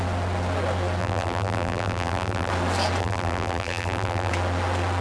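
Steady, loud low hum of a navy ship's machinery running, with a few faint brief sounds about three and four seconds in.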